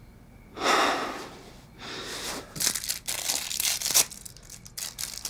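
A heavy breath about half a second in, then a couple of seconds of rapid crinkling and tearing as medicine packaging is opened by hand.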